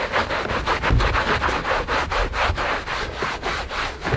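Dry cloth being rubbed briskly back and forth over a car's plastic and leather interior trim, in quick strokes about four a second, buffing off streaky cleaner residue. There are two louder knocks, one about a second in and a sharper one near the end.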